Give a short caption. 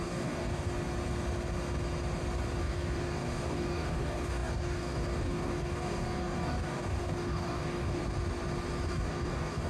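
Steady hum of a crane's engine running as it lowers a cannon on its carriage by hook and slings, a low rumble with a few steady tones over it.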